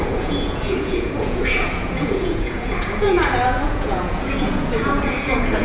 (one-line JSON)
{"title": "Laoximen Station, Shanghai - walking in the Station", "date": "2013-11-28 13:09:00", "description": "walking in the Laoximen Station, Binaural recordings, Zoom H6+ Soundman OKM II", "latitude": "31.22", "longitude": "121.48", "altitude": "13", "timezone": "Asia/Shanghai"}